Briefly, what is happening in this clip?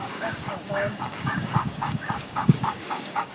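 A dog panting fast and evenly, with a few sharp clicks along the way.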